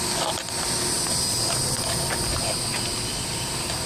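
Outboard motor with its cowling off, running steadily at idle without cooling water hooked up, with a few faint clicks over it.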